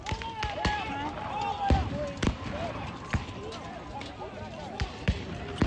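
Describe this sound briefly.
Black-powder muskets and cannon firing.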